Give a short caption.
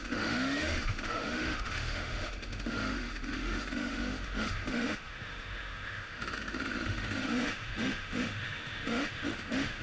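2015 Husqvarna TE300 two-stroke single-cylinder enduro engine revving up and down continuously as the bike is ridden along a rough trail, with clatter from the bike.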